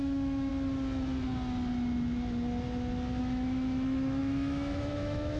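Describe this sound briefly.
2020 Suzuki GSX-R1000R's inline-four engine running hard on track. Its pitch sinks as it slows for corners and climbs again as it drives out.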